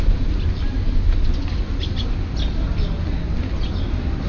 鎮安宮, 壯圍鄉新南村 - In the temple plaza
In the temple plaza, Traffic Sound, Driving a small truck selling produce and live everyday objects
Sony PCM D50+ Soundman OKM II